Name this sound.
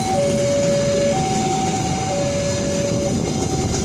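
crossing alarm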